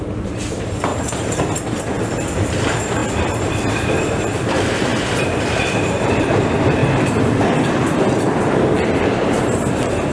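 Subway train running through the station: a steady rumble with wheel clatter and a brief high wheel squeal in the middle.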